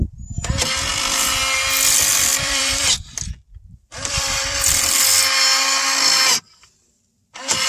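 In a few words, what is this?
coop door motor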